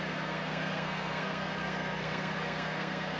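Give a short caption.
Toro GrandStand stand-on mower engine running steadily at constant speed, heard close up from the mower itself.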